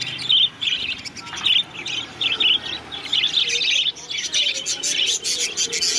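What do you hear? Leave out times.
A flock of budgerigars chattering and warbling, a dense, continuous stream of overlapping chirps.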